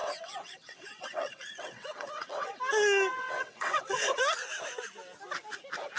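Several men shouting and exclaiming excitedly, with one loud, high, drawn-out cry about three seconds in.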